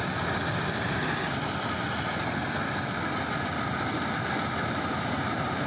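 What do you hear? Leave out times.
Balkar combine harvester running steadily as it cuts and threshes rice: its engine and threshing machinery make a dense, continuous mechanical noise with a steady high whine over it.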